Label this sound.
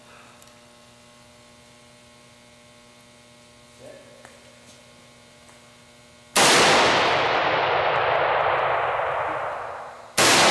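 rifle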